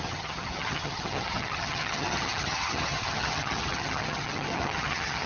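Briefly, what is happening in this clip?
Sea waves washing in and breaking over rocks at the shoreline in a steady surging rush, with wind gusting on the microphone.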